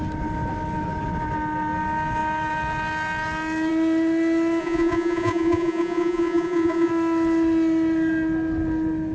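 The paddle steamer Stadt Zürich's ship horn sounding one long, steady blast that swells slightly about four seconds in.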